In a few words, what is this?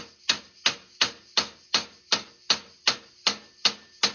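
hammer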